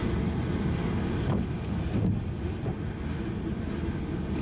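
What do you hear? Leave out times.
Freight train of covered hopper cars rolling past: a steady rumble of steel wheels on the rails.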